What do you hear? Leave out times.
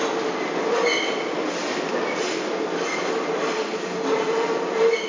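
New York City 6 subway train running through the curved City Hall loop station, its wheels squealing against the rails on the tight curve, with steady running noise, a constant mid-pitched hum and scattered clicks and clacks.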